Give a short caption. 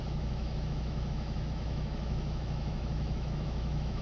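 Truck engine heard from inside the cab, running steadily with a low hum.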